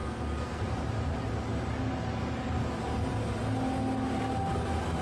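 Komatsu PC4000 front shovel excavator's 16-cylinder diesel engine running under load as the hydraulics raise the boom and bucket, a steady low drone.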